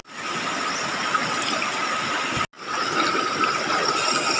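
Shallow river water running steadily, with a faint steady high hum under it. The sound drops out for a moment twice.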